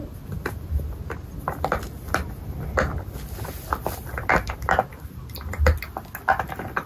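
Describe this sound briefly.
A puppy chewing and gnawing a spiky rubber ball: faint, irregular small clicks and squishes of teeth on rubber.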